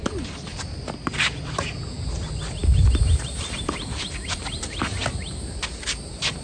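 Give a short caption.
Tennis being played on an outdoor hard court: sharp pops of the ball off racket strings and bouncing on the court, with quick shoe steps in between.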